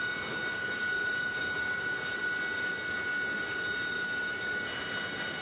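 AV-8B Harrier II's Rolls-Royce Pegasus turbofan running steadily on the ground, a loud rush with a high, steady turbine whine on top.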